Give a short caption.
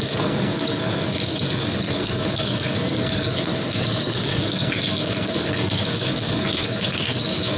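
Sliced shallots and garlic frying in hot oil in a wok.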